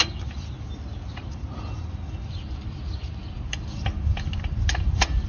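Scattered light metallic clicks of steel drum-brake hardware, the adjuster spring, cable hook and adjuster lever, as they are worked toward the hole in the brake shoe. The clicks come mostly in the second half, over a steady low rumble.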